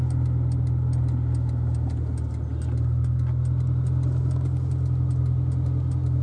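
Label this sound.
car engine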